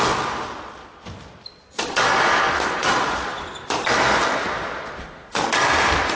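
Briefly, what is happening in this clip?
Squash rally: a squash ball struck by rackets and smacking off the walls about a dozen times, each hit ringing on in the echoing hall.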